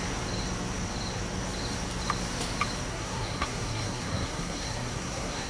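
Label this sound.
chirping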